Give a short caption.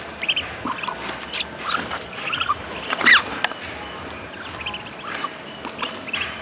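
Newly hatched ducklings peeping in many short, high calls.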